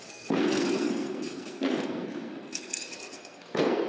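Three loud, sudden thuds from a wushu spear routine hitting the competition floor, each dying away over a second or so.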